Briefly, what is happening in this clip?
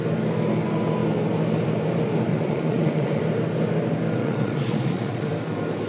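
Automatic tunnel car wash equipment running: a steady mechanical drone of motors and spraying water.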